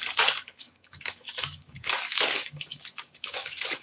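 Trading cards being slid and flipped through in the hands, one over another: a soft run of short, irregular paper-on-paper rustles and scrapes.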